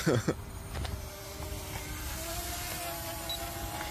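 RG101Pro GPS quadcopter drone's motors humming in flight, the pitch rising slightly about halfway through, over low wind rumble on the microphone.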